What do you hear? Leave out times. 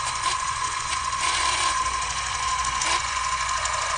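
Film projector running: a steady mechanical rattle and whir, with a constant whine through it, starting with a click.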